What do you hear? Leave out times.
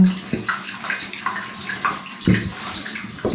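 Wooden rolling pin working oiled dough on an oilcloth-covered table: soft rubbing and rolling, with scattered light knocks as the pin and hands press and shift the dough.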